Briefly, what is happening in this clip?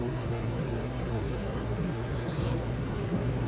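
Steady background hiss with a low hum: room tone.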